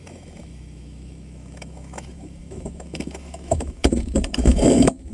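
Canopy of a Twin II Acro glider being pulled down and latched shut: scattered clicks over a steady low hum, then a loud knock about three and a half seconds in and about a second of rattling clatter that stops abruptly.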